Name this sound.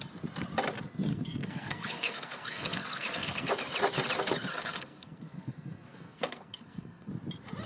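RC crawler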